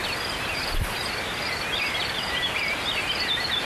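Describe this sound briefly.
Mountain ambience: small birds chirping and warbling on and off over a steady hiss, with a fast, evenly repeated high chirp throughout.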